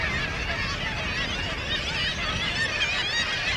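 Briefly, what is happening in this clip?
Black-legged kittiwake nesting colony calling: many birds crying at once in a dense, overlapping chorus.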